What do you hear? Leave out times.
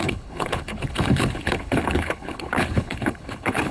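Hooked fish thrashing and splashing at the water's surface beside a kayak.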